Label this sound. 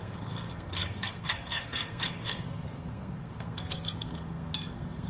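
nuts on studs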